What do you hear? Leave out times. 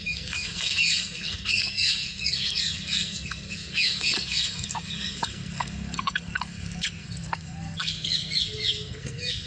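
Animal calls.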